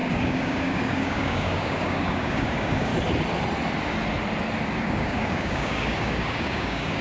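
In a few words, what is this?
traffic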